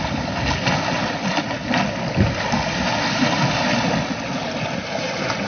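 Wind buffeting the microphone with an uneven low rumble over a steady wash of river water.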